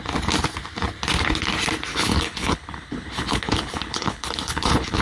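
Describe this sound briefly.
Frosted plastic zip-top pouch crinkling and rustling as it is handled, opened and a metal jewelry hook is drawn out.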